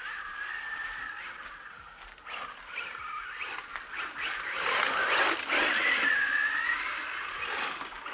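Electric motor of a ZD Racing 08426 1/8 RC car whining, rising and falling in pitch with the throttle, over the crunch of its tyres on gravel. The gravel noise and whine are loudest about four and a half to six and a half seconds in.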